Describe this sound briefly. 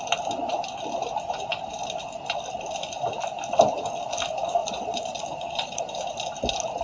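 Underwater ambience picked up by a submerged camera.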